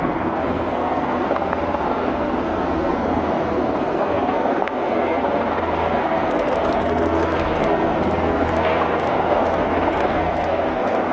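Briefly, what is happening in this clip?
Sikorsky S-92 helicopter flying low.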